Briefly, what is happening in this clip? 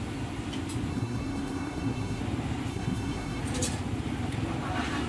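Boondi deep-frying in a karahi of hot oil over a steady low rumble, with a few sharp metal clinks of the slotted steel ladle against the pan.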